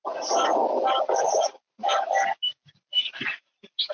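Loud, harsh background noise coming through a participant's unmuted microphone on an online call. It comes in three bursts: a long one of about a second and a half near the start, then two shorter ones.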